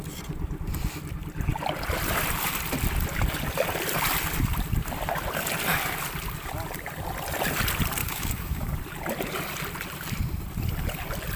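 Wind buffeting the microphone as a low, uneven rumble, with sea water washing and splashing against the hull of a small outrigger boat.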